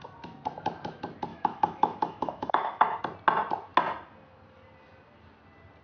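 Wooden pestle pounding leaves in a wooden mortar: quick, even strikes, about five a second, each with a short wooden knock, stopping about four seconds in.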